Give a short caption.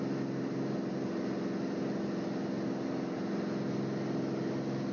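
Cirrus SR22's six-cylinder Continental engine and propeller running at takeoff power through the takeoff roll and climb-out, heard from inside the cabin.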